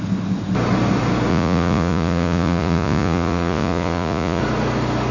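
Car engine idling: a steady low hum with hiss that starts suddenly about half a second in.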